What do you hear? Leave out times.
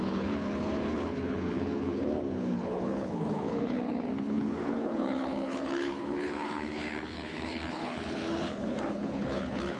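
Racing engines of several autocross buggies running hard, revving up and down so the pitch rises and falls repeatedly, with more than one engine heard at once.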